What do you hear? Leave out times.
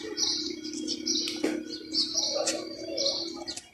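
Small birds chirping over and over in short, high notes.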